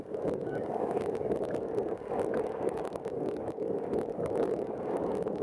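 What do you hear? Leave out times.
Indistinct shouting and calling of rugby players and spectators across the pitch, heard as a steady outdoor wash of voices with no clear words.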